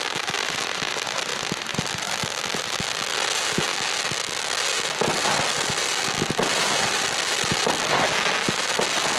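Fireworks display: many quick pops and shots from rising shells over a dense crackling hiss, which grows louder about three and a half seconds in and stays strong.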